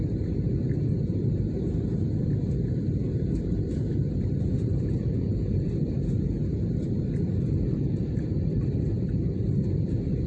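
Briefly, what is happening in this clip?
Cabin noise of a jet airliner in flight, heard from a window seat: a loud, steady rumble of engines and rushing air with no change.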